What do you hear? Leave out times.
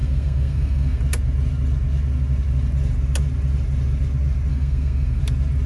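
Ford Boss 302 V8 idling steadily, heard from inside the car's cabin, with a few light clicks over it.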